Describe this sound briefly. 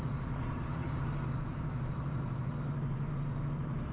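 Diesel engine of a 2022 Kenworth W990 log truck running steadily while the truck drives on, a deep continuous drone.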